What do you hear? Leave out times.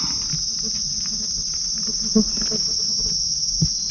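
A steady high-pitched insect chorus, with faint scattered rustles and small snaps of forest leaf litter beneath it.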